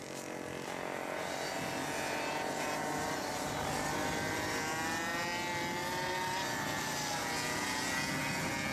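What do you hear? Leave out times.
Engines of racing GoPed GSR46 stand-up scooters, small two-strokes, and motorbikes revving up and down as they lap, several at once, giving overlapping whines that rise and fall in pitch.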